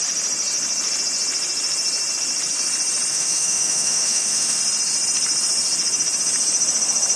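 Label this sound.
insects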